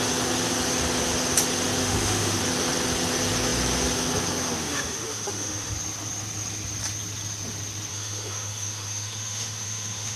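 Motor vehicle engine idling: a steady droning tone over a low hum, the drone stopping about five seconds in while the low hum and a thin high whine carry on.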